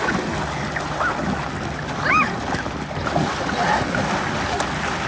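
Lake water splashing and sloshing as people scramble onto a floating foam mat, over a steady low hum. Short high cries ring out a few times; the loudest comes about two seconds in.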